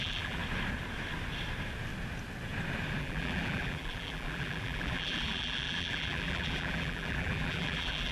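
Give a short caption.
Wind buffeting the microphone over choppy sea washing against a harbour wall.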